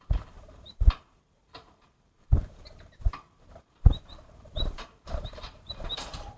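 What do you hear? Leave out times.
A small animal moving about.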